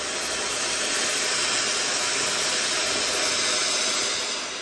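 Ground fountain firework spraying a tall column of sparks with a loud, steady hiss that starts dying away near the end.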